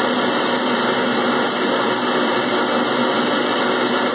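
CNC machine spindle running steadily while its fine engraving bit cuts a groove into a flat plate, a steady whirring hiss with a faint low hum.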